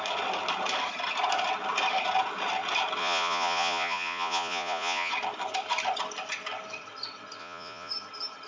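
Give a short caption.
Manual metal lathe running while a twist drill in the tailstock cuts into a square steel plate spinning in the chuck: a steady machining rattle and scrape with scattered ticks.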